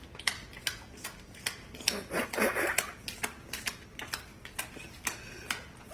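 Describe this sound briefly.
Dog chewing and smacking its mouth on a slice of bread with a spread, making a quick irregular series of sticky clicks and smacks.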